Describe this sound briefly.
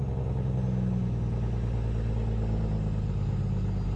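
Cat C15 diesel in a Peterbilt 389 semi truck pulling under throttle.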